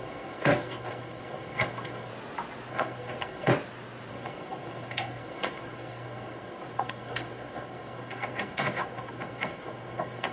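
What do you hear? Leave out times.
Scattered, irregular faint clicks and taps of a graphics card's metal bracket and plastic shroud knocking against the PC case's rear slot openings and the motherboard as the card is eased into place.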